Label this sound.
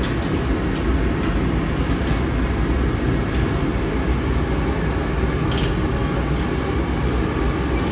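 bakery machine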